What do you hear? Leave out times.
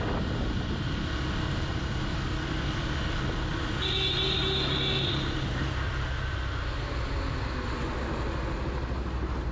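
Motorcycle engine running under way through city traffic, with wind rushing over the camera microphone.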